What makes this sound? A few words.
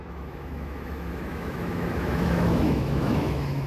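train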